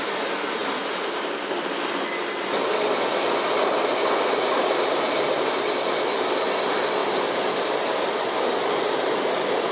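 Loud, steady running noise of workshop machinery, with a constant high whine over it; it grows a little louder and fuller about two and a half seconds in.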